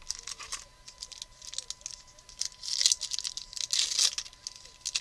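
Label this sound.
card pack wrapper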